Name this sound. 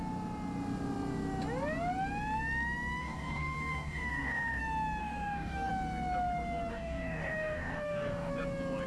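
fire truck siren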